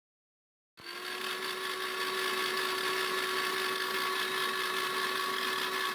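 Electric hand blender running steadily in a plastic beaker, beating eggs. It starts about half a second in with a steady whine and cuts off suddenly at the end.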